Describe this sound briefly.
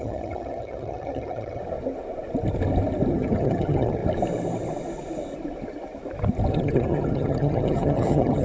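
Scuba breathing heard underwater: a short regulator hiss on each inhale.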